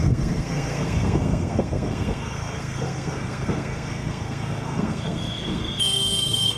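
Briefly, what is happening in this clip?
Busy street traffic heard from a moving scooter.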